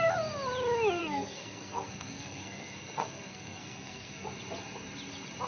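A rooster crows once at the start, the call rising briefly and then falling in pitch over about a second and a half. A few short, faint calls follow.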